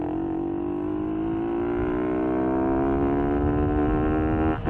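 Small motorcycle engine pulling under acceleration, its note rising slowly and steadily. Near the end the engine note breaks off briefly and comes back at a lower pitch as the rider shifts up a gear.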